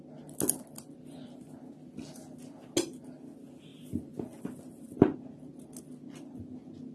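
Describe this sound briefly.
Knife peeling raw green bananas over a ceramic plate and steel bowl: scattered sharp clicks and taps of the blade and peel pieces against the dishes, about seven in all, the loudest late on, over a steady low hum.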